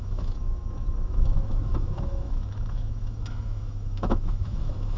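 Car moving slowly, heard from inside the cabin: a steady low engine rumble, with a few scattered light clicks and a sharper double click about four seconds in.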